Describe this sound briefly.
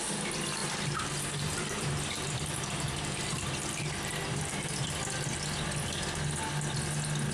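Aquarium water bubbling and trickling, a dense patter of small drips and pops over a low steady hum.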